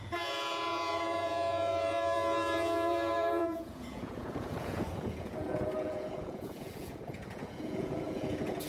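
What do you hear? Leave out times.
Locomotive multi-chime air horn sounding two long blasts, a short one and a final long blast: the long-long-short-long grade-crossing signal.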